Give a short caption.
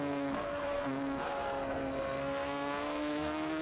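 Yamaha R6 inline-four engine heard onboard on track. It is held at high revs.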